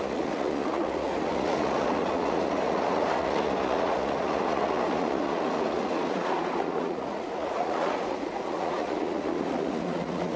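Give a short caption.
Amtrak California Zephyr passenger train rolling along mountain track, heard from its last car: a steady rumble of wheels on rails.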